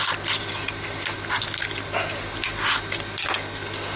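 Kitchen knife cutting through a raw African catfish head, crunching through the jaw cartilage and bone as the lower jaw is split from the upper: irregular sharp crunches and clicks, the loudest a little over a second in and again past halfway.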